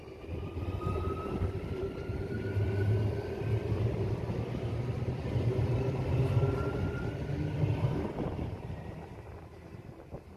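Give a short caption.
Adelaide Metro 4000 class electric multiple unit passing close by.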